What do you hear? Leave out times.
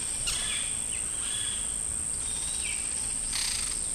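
Insects trilling steadily at a high pitch.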